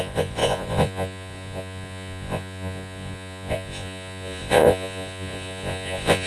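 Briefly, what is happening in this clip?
Pliers bending and curling a narrow strip of thin aluminum sheet, giving scattered small metallic clicks and ticks.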